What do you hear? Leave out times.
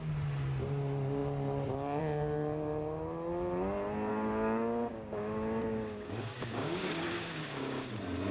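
Hillclimb race cars at full throttle passing one after another, each engine's pitch climbing and dropping back with every gear change.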